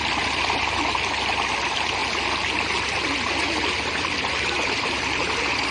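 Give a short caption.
Water running steadily over and between rocks in a small stream, a continuous even rushing.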